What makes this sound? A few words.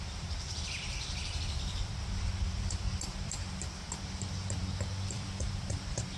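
ambience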